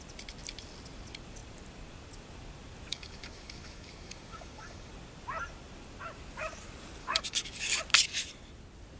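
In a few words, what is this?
animal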